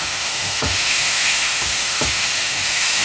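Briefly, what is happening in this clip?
Onion-tomato masala sizzling in a nonstick kadhai with a little water added so the spices fry through. A spatula stirs it, knocking and scraping against the pan a few times.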